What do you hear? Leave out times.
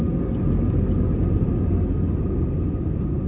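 Jet airliner's engines at takeoff thrust and wheels on the runway, heard inside the cabin.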